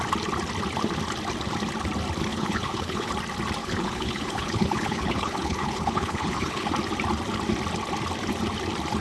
göhren, strandpromenade: wasserbecken - the city, the country & me: water basin, trick fountains
drain of a water basin
the city, the country & me: october 2, 2010
Göhren, Germany, 2 October, 15:31